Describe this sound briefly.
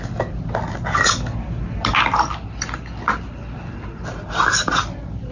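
Small plastic acrylic-powder jars and their lids clicking and clacking as they are handled and put away, with paper towel rustling: about a dozen short, irregular knocks and scrapes.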